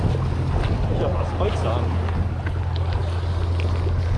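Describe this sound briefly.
Wind buffeting the microphone with a steady low rumble, over waves washing against the jetty's rocks.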